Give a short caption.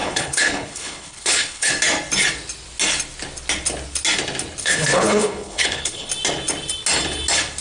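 Metal spatula tapping and scraping on a large iron tawa, mashing and turning chickpeas and tomatoes as they cook.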